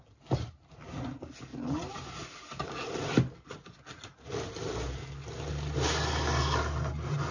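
Rubbing and scraping of tightly packed contents being worked out of a cardboard box, with a couple of light knocks and a longer steady stretch of rubbing near the end.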